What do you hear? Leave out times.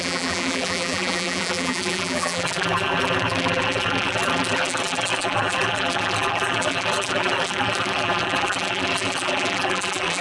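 John Deere 8100 tractor's six-cylinder diesel engine running steadily under load while pulling a disk ripper through the soil, heard from the cab.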